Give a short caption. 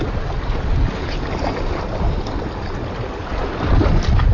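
Strong sea wind buffeting the action camera's microphone in a low rumble, over waves washing against shoreline rocks.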